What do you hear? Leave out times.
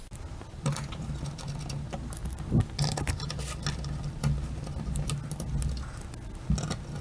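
Spring-loaded heatsink screws being threaded back into a graphics card by hand: a stream of small clicks and scratches.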